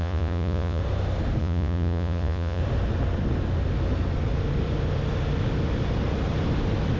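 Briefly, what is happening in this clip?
Honda CB750 Hornet's parallel-twin engine running steadily at a constant road speed, with wind noise on the helmet microphone.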